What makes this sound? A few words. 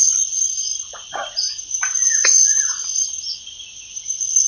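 insects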